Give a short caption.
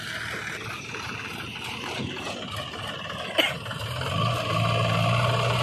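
Diesel engine of a Sonalika farm tractor running under load as it hauls a loaded trolley.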